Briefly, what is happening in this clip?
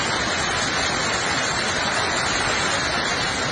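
Rushing floodwater pouring down a street.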